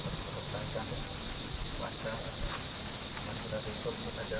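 A steady, high-pitched drone of insects from the surrounding forest, with faint voices underneath.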